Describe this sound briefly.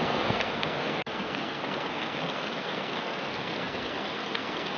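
Clear mountain stream rushing over stones in a steady wash.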